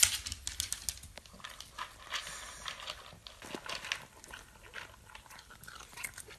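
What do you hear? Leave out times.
A pug eating dry kibble from a plastic bowl: a quick, irregular run of small crunches and clicks as it chews.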